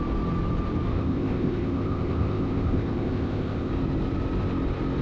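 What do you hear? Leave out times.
Racing kart engine running under load on track.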